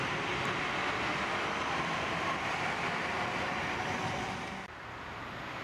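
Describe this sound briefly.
Trains at a station in three cut-together takes. First, a diesel multiple unit pulls away, its engine note rising in pitch.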